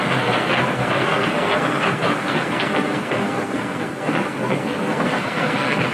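Train running along the rails: a continuous rattle of the cars, with frequent irregular clanks and knocks.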